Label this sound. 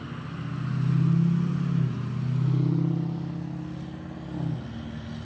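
tow truck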